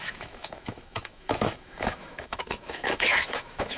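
Utility knife cutting through packing tape and cardboard along the edge of a shipping box: a run of irregular scratchy cuts and clicks, louder about one and a half seconds in and again about three seconds in.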